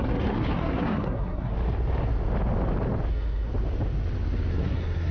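Heavy wind noise buffeting the camera microphone on a moving Honda Africa Twin motorcycle, with the engine's steady low drone underneath. The rush of wind eases somewhat partway through.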